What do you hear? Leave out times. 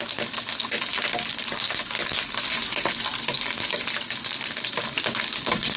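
Sliced Chinese sausage sizzling and crackling in hot oil in a wok, with many small pops of spitting fat. A wooden spatula stirs and scrapes the pan, with occasional knocks against the metal.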